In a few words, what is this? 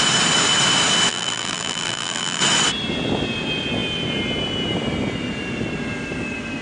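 jet engine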